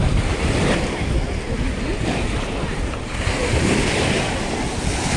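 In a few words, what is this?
sea waves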